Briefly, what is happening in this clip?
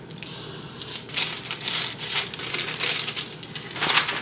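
Parchment paper rustling and crinkling in irregular bursts as sheets are folded and handled.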